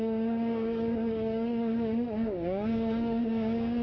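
An automatic (CVT) cross scooter's small engine, heard from onboard at racing speed, held at a steady high pitch, dropping briefly about two and a half seconds in and climbing straight back.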